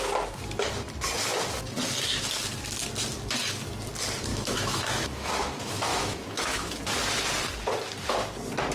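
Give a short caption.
Disposable plastic takeaway trays and lids being stacked and packed into a plastic carrier bag: irregular clacks of hard plastic knocking together, with crinkling of the bag.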